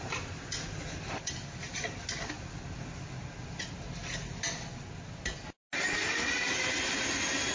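A spatula knocking and scraping in a steel kadhai while onions fry with a light sizzle. After a short break in the sound about five and a half seconds in, a Sujata Dynamix mixer grinder's motor starts and runs, its whine rising as it spins up.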